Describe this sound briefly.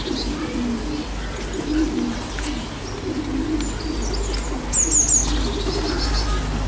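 Pigeons cooing repeatedly.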